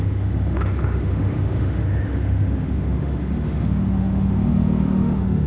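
A motor vehicle's engine running steadily, a low rumble that gets a little louder and fuller from about three and a half seconds in. A short rustle about half a second in.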